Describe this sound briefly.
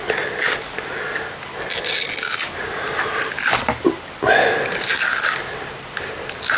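Utility knife blade scraping and cutting through hair wound tightly around a Kirby vacuum brush roll, in about six short strokes with pauses between them.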